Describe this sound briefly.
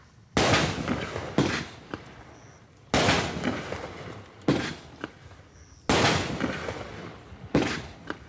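A Black Cat 'Salute to Service' 170-shot consumer firework cake firing.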